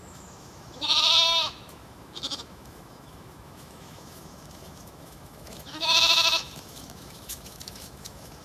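Zwartbles sheep bleating: two loud, wavering bleats about five seconds apart, each about half a second long, with a short faint call just after the first.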